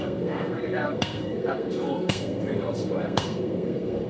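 Hand hammer striking a hot steel bar on an anvil, about one blow a second, each blow ringing briefly, over a steady low hum.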